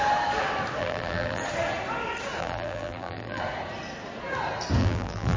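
Basketball dribbled on a hardwood gym floor, with two bounces near the end, over voices chattering in the gym and a few brief sneaker squeaks.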